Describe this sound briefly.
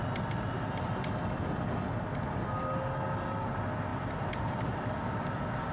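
Cabin noise inside a moving electric bus: a steady low road and tyre rumble with faint whining tones that drift slightly in pitch, and scattered clicks and rattles from the bus's fittings.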